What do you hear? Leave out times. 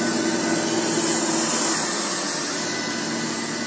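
CNC router spindle running steadily while a dovetail bit cuts into a wood panel, with the dust extraction going.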